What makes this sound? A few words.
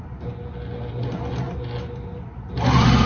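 sewing machine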